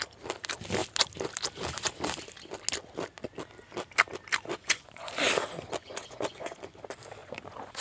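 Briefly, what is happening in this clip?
Close-miked eating: fingers mixing rice with fish head curry on a banana leaf, and mouthfuls chewed and crunched, with many small wet clicks and smacks and a few louder bursts of chewing.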